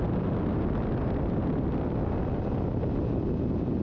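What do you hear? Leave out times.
Single-engine propeller plane's engine and propeller running, with a loud steady rush of wind through the open cabin door buffeting the microphone.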